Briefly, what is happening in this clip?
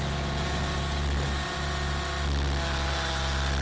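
Compass 6HV electric RC helicopter in flight, heard close up from its tail boom: a steady whine from the motor and gears over the low, pulsing beat of the spinning main rotor. The sound swells and dips slightly as the helicopter manoeuvres.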